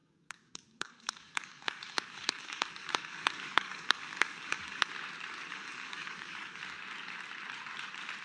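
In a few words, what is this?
applause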